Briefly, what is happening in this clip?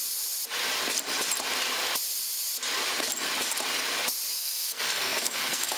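Automatic dropper-bottle feeding and filling machine running with a constant hiss.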